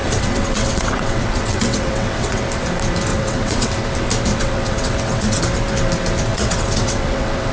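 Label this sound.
clicking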